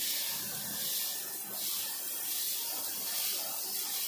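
Toilet tissue log band saw cutting machine running, with repeated swells of hissing as it cuts.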